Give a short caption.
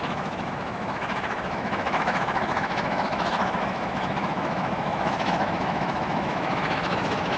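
Steam-hauled excursion train running past.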